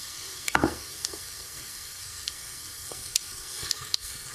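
Whole spices (bay leaves, cashews, star anise, cloves, cinnamon) sizzling steadily in hot oil in an aluminium pressure cooker. There is a knock about a second in and a few light clicks near the end.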